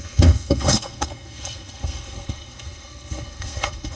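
A few sharp knocks of a hand tool against the faucet's metal fittings under a kitchen sink in the first second or so, as the mounting nuts are being loosened, then only faint handling noise.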